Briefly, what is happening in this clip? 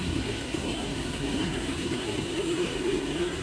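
Trolleybus (TrolZa-62052.02) running, heard from inside.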